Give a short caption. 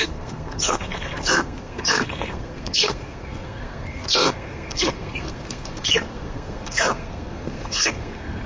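Black stork chicks calling in the nest.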